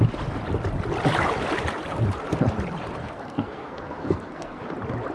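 Fast river current rushing and splashing around a small pontoon boat and the legs of the angler walking it upstream through a shallow riffle, with a few short splashes and knocks.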